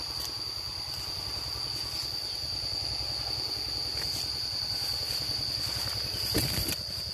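Steady high-pitched drone of cicadas over a constant low rumble, with a few short rustles near the end.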